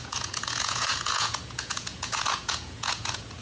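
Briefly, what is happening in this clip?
2x2 Rubik's cube being twisted quickly in the hands.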